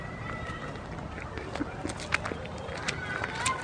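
Goat biting and chewing a cucumber held in a hand: irregular sharp crunches, most of them in the second half.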